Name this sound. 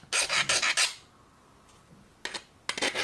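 metal file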